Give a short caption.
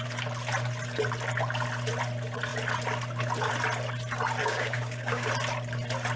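Arno Lavete Intense Delicate (ML61) semi-automatic top-load washing machine agitating a duvet on its heavy wash program: steady churning and sloshing of water in the tub over the even hum of its motor.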